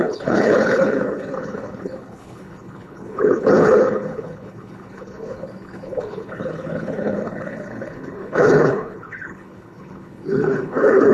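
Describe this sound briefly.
Tigers roaring and growling.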